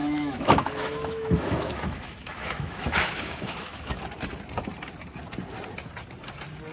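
Angus cattle mooing: two short, fairly high calls about half a second and half a second in, and a third near the end, with scattered clicks and knocks between them.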